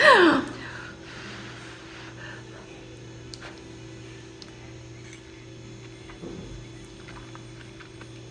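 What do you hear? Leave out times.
Metal fork clinking and scraping on a ceramic plate a few times.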